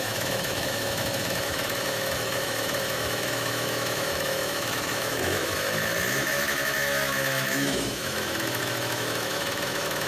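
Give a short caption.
Small 50cc two-stroke scooter engine running on its first start after a top-end rebuild.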